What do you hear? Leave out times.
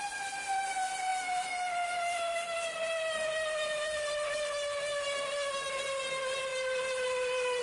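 Rebar threading machine's rotating chaser die head cutting a thread onto a TMT bar, with coolant spraying. A loud whistling squeal runs throughout, slowly falling in pitch and growing louder as the cut goes on.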